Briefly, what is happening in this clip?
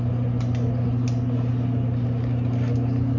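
A steady low electrical-type hum, with a few faint soft clicks while a person drinks from a plastic sports-drink bottle.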